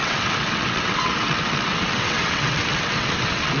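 Steady street traffic noise with a vehicle engine running: an even, continuous rush with no breaks.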